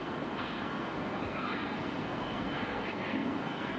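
Steady running noise of a moving vehicle, an even rumble and rush with no distinct events.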